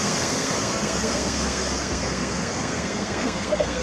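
Steady street traffic noise, with a low rumble that swells through the middle.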